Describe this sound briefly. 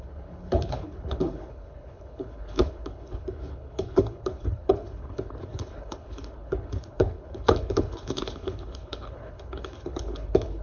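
A squeegee and fingers working wet paint protection film over a car's side-mirror cap: a long, irregular run of small clicks, taps and crinkles from the film and card.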